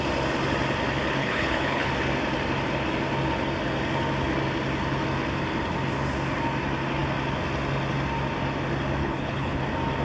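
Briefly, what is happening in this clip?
Steady low engine drone with a constant hum, under an even wash of noise, from the vessels moving through the harbour entrance.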